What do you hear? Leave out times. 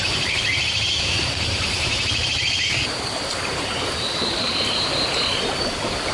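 Insects and frogs calling.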